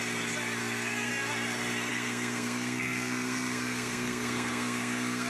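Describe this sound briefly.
Side-by-side UTV's engine running at a steady pitch while climbing a dirt trail.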